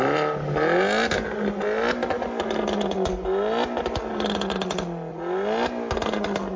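Tuned Opel Corsa OPC Nürburgring's turbocharged 1.6-litre four-cylinder, breathing through a custom 2.75-inch exhaust with a Wagner sport catalyst, revved hard while standing still. It climbs sharply at the start, is held high with several blips, and drops back near the end, with repeated crackles through the exhaust.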